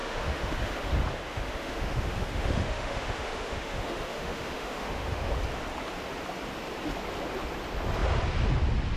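Steady rush of water falling over a small weir, with wind buffeting the microphone; the low rumble gets louder near the end.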